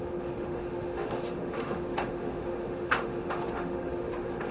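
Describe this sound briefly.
Light, irregular clicks and taps of small hard parts being handled at a workbench, over a steady low hum.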